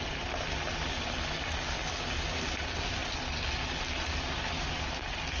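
Butternut squash, tomato and pepper sauce sizzling steadily in a pan while cooked rice is spooned onto it, with a single sharp click about five seconds in.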